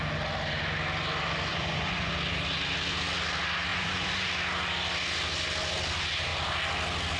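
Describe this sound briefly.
Douglas A-1 Skyraider's Wright R-3350 18-cylinder radial engine running on the ground with a rough, crackling beat.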